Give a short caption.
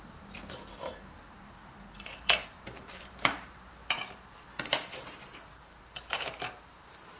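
Toasted baguette slices handled out of a metal baking pan onto a metal platter.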